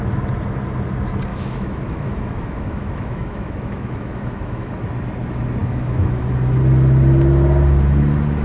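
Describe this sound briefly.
Cabin noise of a 2016 Mazda 6 on the move.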